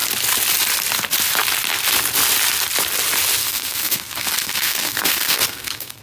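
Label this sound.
plastic packaging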